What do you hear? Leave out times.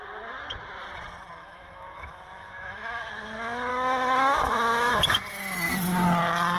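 Toyota Yaris WRC rally car's turbocharged four-cylinder engine at full throttle on two runs past, its pitch climbing and dropping again and again through fast gear changes and lifts.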